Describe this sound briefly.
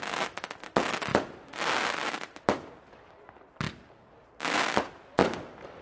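Lesli Chain Smoker firework cake firing shot after shot.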